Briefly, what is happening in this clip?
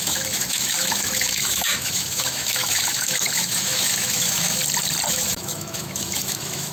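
Dry sandy soil crumbled in the hands and poured into a basin of water: a gritty hiss of falling grains mixed with trickling and dripping, with scattered sharper crunches.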